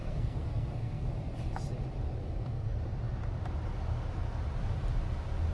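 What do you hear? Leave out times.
Cabin noise inside a Waymo Chrysler Pacifica minivan moving slowly.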